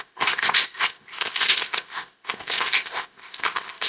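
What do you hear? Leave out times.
Slime Japan's white 'Conversation Heart Ice' slime being squeezed and stretched by hand.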